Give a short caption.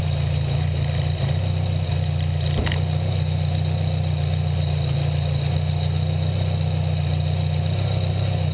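Turbocharged 4G63T four-cylinder heard at the inlet of its big turbo, idling steadily.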